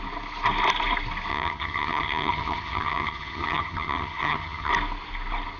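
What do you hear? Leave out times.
Water rushing and splashing against the hull of a Weta trimaran sailing fast through chop, with irregular slaps of spray close to the camera. The sound comes muffled through a waterproof GoPro housing.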